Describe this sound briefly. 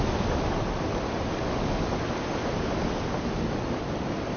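Steady storm ambience of rain and wind, an even rushing wash with no distinct single events.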